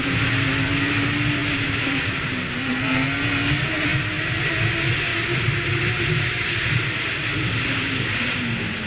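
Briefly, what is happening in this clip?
Snowbike engine running at riding speed.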